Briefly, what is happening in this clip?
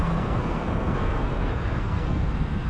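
Wind buffeting an action camera mounted on the outside of a moving car, over a steady rumble of tyre and road noise.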